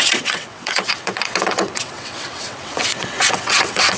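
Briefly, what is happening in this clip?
Clicks and scrapes of a car battery's positive terminal clamp and its plastic cover being worked by hand to disconnect it. They come in uneven runs.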